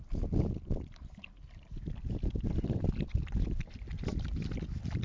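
Several puppies lapping and slurping milk from a dish together: a dense, irregular run of wet licks and smacks.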